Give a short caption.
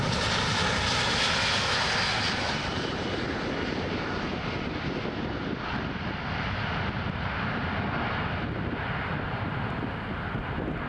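Four-engined Airbus A380 airliner taking off at full thrust, lifting off and climbing away.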